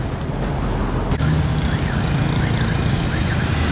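Busy street traffic, mostly motor scooters with some cars, running steadily past. A high warbling tone repeats again and again in the background from about one and a half seconds in.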